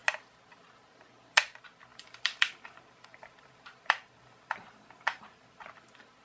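Irregular plastic clicks and knocks as a toy RC car transmitter's plastic case is taken apart with a screwdriver and its halves are separated. The loudest knocks come about one and a half seconds in and in a quick cluster a little later.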